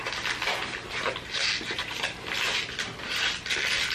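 Plastic candy-bar wrapper crinkling in a series of short crackles as it is handled and peeled back from a chocolate bar.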